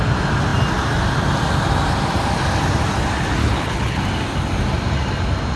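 Steady road traffic noise: an even low rumble with a hiss, with no single event standing out.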